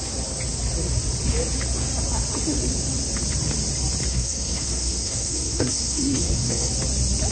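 Outdoor ambience: a steady, high-pitched insect drone over a low rumble, with faint distant voices and a few small clicks.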